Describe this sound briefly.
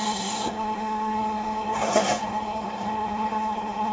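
Steady electrical hum and whine from a TIG welding setup in use.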